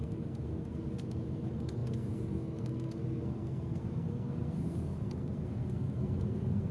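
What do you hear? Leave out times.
Highway coach's diesel engine and road noise heard from inside the moving bus, the engine note slowly rising and falling as it changes speed.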